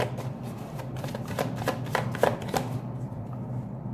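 A tarot deck being shuffled by hand: a quick, irregular run of card flicks and slaps that thins out near the end.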